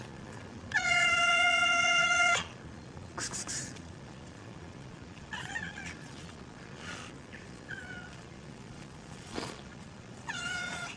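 Cats meowing: one loud, long, drawn-out meow about half a second in, then a few shorter, quieter meows later on.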